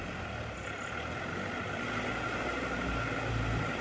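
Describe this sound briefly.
Land Rover Defender's engine running while its winch drags the vehicle up a steep snowy slope, with a steady whine over the engine.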